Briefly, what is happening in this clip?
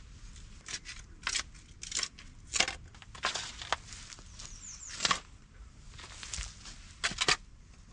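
Steel shovel digging into soft, loose earth.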